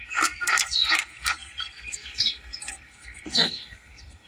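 Birds chirping, with a few short, sharp clicks in the first second and a half, one more click about three and a half seconds in, and quieter stretches between them.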